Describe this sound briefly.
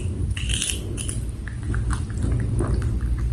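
A baby macaque biting into and chewing a raw cucumber: short, irregular crunching bites and chewing, over a low steady hum.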